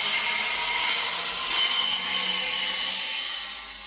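Queensland Rail electric suburban passenger train running out along the platform, its wheels giving off several high, steady squealing tones over a rushing rolling noise. The sound fades as the last car draws away.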